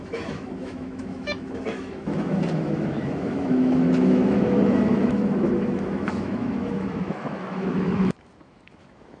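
Inside a city bus: the engine drones with a steady pitched hum that grows louder about halfway through, as the bus pulls away. There is a short beep about one and a half seconds in. Near the end it cuts off suddenly to much quieter outdoor sound with faint ticks.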